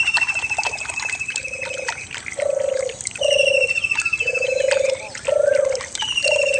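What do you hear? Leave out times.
A hand sloshing and stirring in a shallow muddy water hole, with small splashes and trickling throughout.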